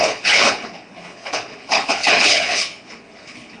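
Slotted steel spoon scraping and knocking against a metal kadhai full of thick masala, in several short bursts with the longest scrape about two seconds in, then a quieter spell.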